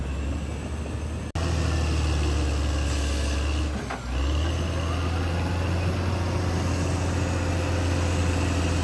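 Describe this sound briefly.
Caterpillar D6R XL crawler bulldozer's diesel engine working under load as it pushes soil. The engine note sags in pitch and recovers a few times as the blade bites in.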